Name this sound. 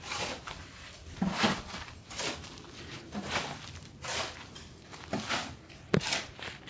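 footsteps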